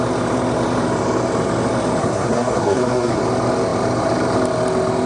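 Abrasive sectioning saw with an aluminum oxide resin-bonded cut-off wheel cutting through a 1045 steel specimen under coolant spray: a loud, steady machine noise with a low hum of held tones. It stops abruptly near the end.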